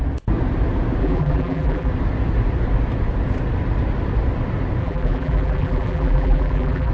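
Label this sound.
traffic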